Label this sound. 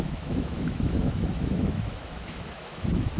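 wind noise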